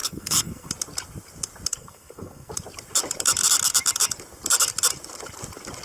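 Irregular knocks, scrapes and splashes on and around a kayak as a hooked tope pulls it about, with a denser rush of noise about halfway through.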